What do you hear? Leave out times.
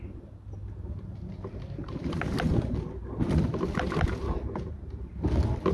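Mobility scooter driving over rough ground: a low steady rumble of the motor and tyres.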